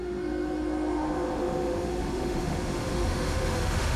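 A sustained chord of the background score: several steady tones held together for almost four seconds, with one higher tone entering about a second in, cutting off just before the next line.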